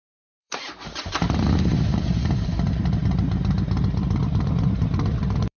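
After about a second of silence, a motorcycle engine starts, catches and runs at a brisk, steady speed, then cuts off abruptly about a second before the end.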